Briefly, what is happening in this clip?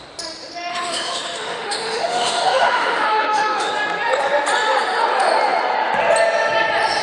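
Basketball game sound in a large hall: the ball bouncing on the wooden court amid players and bench calling out, the voices indistinct.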